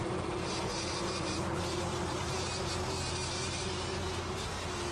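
A flying insect buzzing steadily, its pitch wavering slightly.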